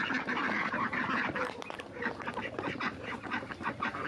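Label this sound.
ducks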